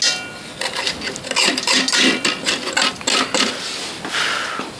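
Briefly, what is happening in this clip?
Scraping dried clay off a clay pot with a thin tool, in bursts of quick strokes with quieter pauses between, over a metal tray.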